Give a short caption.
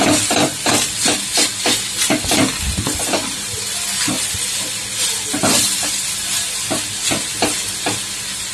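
A wooden spatula stirs grated sweet potato and sugar in a nonstick kadhai, making a run of uneven scraping, knocking strokes against the pan. Under the strokes is a steady sizzle of the sweet potato frying in ghee.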